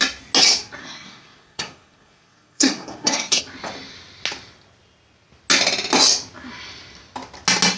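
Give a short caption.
A steel spoon scrapes and clanks against a stainless steel pot and plate in a string of sharp strokes as cooked rice is served.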